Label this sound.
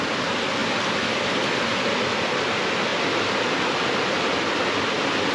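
waterfall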